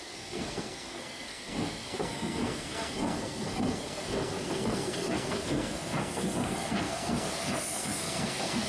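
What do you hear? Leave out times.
Southern Railway S15 class No.847 steam locomotive pulling away.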